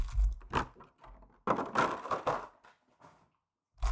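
Packaging being handled in short bouts: crinkling and rustling with small clicks and dull bumps, as doll parts are unwrapped.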